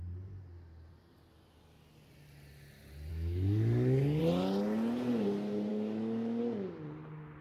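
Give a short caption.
Infiniti Q60's twin-turbo 3.0 V6 (VR30DDTT) through an MBRP cat-back exhaust.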